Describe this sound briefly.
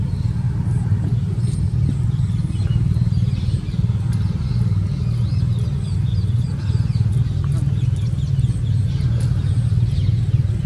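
A steady low rumble, with many short, high bird-like chirps repeating over it.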